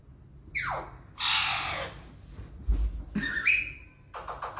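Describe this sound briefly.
Pet parakeet squawking and chirping.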